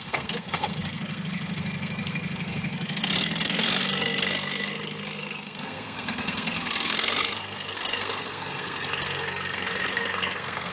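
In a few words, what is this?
tractor engine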